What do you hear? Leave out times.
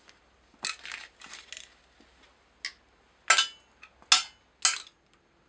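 Small metal parts and tools clinking and clicking as they are handled, in a scattered run of short sharp clicks.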